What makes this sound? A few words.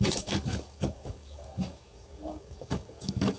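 slime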